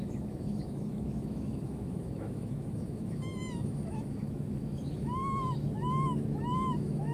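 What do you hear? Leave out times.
Baby macaque giving short, arched coo calls.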